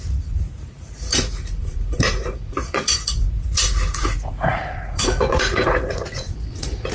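Nested aluminium camp pots and pans and a stainless steel bowl clinking and knocking together as the set is handled and taken apart. There are scattered short, sharp clinks, thickest around the middle.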